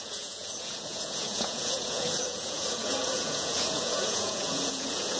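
Water spraying down and splashing onto a bathing elephant's hide, a steady hiss with scattered splashes.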